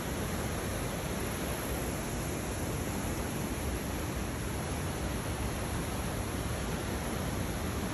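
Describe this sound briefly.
Rapids of the Niagara River: white water rushing steadily over shallow rock ledges.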